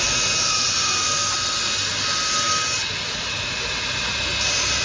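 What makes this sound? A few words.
hiss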